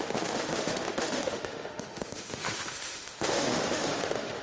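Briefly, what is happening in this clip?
Röder Strammer Max 50-shot, 21 mm firework battery firing: a dense, unbroken barrage of launches and bursts.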